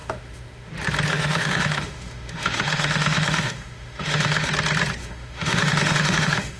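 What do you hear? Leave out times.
Industrial sewing machine stitching welt cord onto vinyl in short runs.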